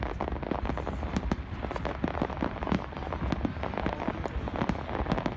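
Aerial fireworks display with shells bursting in rapid succession: several sharp bangs and crackles a second over a continuous low rumble.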